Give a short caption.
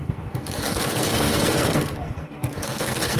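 Sewing machine stitching fabric in a series of short runs, stopping briefly between them as the cloth is turned around the neckline corners.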